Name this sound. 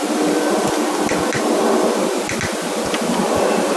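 button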